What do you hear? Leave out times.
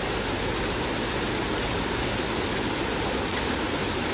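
Shallow river babbling and rushing steadily over rocks in a riffle.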